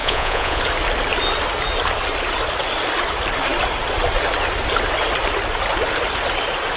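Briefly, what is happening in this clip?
Steady rushing hiss of river water and wind.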